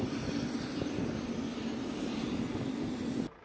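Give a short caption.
Jet aircraft engine running on a flight line: a steady rumble and hum with a thin high whine slowly rising in pitch.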